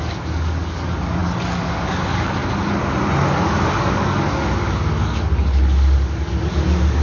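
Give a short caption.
Hot air rework gun blowing a steady rushing hiss with a low rumble, heating the solder under a laptop power button to fit it to its board.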